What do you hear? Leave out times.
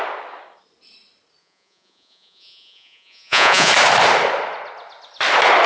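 Three shots from a .61-calibre percussion over-under double rifle loaded with black powder.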